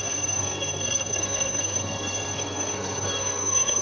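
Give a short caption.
Military light helicopter's turbine engine running with a steady high whine and its rotor turning, through lift-off and the climb away.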